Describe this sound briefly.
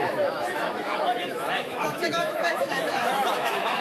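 Many people talking at once, overlapping conversation and chatter echoing in a large room.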